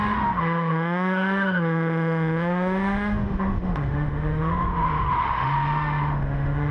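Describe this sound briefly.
A small hatchback's engine, driven hard on a race circuit, revving up and down over and over as the throttle is worked through the corners.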